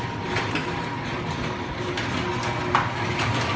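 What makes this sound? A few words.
garage door opener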